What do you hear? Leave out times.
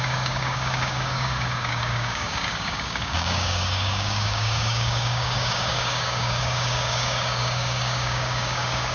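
Heavy diesel engines of a crawler bulldozer and a tracked hydraulic excavator running as they shift earth, a deep steady drone throughout.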